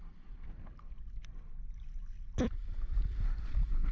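Seawater sloshing and splashing against a mouth-held GoPro as a surfboard is paddled into a breaking wave, over a low rumble of water and wind on the microphone. There is a sharp splash about two and a half seconds in, and the rush of whitewater grows louder near the end.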